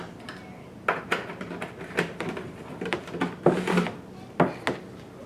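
A spoon knocking and scraping against a plastic mixing bowl while stirring milk into cheesecake batter, in a string of irregular clacks a few each second.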